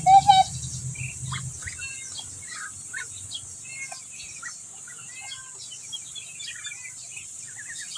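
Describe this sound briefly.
A flock of ducks with many ducklings, the ducklings peeping in short high chirps throughout.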